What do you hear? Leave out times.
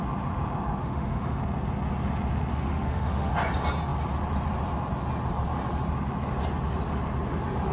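Steady driving rumble and road noise from a pickup truck moving alongside a rolling coal train of loaded hopper cars.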